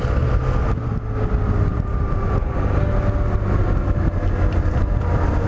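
Yamaha TMAX maxi-scooter ridden at a steady speed. Wind noise rushes over the camera microphone, with the parallel-twin engine's steady drone underneath.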